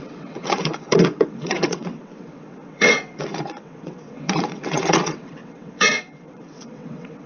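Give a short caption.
Small copper and brass scrap pieces clinking and rattling in a plastic bin as they are picked through and sorted by hand. The sound comes in irregular bursts with pauses between them, and a few single pieces give a short ringing clink.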